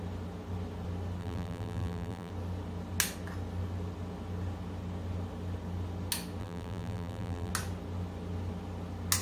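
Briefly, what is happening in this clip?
A steady low machine hum throughout.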